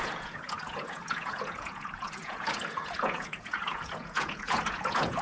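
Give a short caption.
Small choppy waves splashing and lapping against the aluminum hull of a Grumman Eagle 15 sailing canoe under way, in a run of irregular slaps and trickles.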